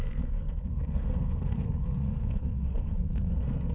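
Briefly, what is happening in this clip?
Cyclocross bike ridden over rough off-road ground: a loud, steady rumble of wind and ground vibration on a bike-mounted camera.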